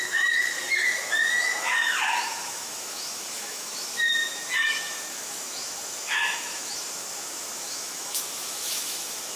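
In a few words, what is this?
monkey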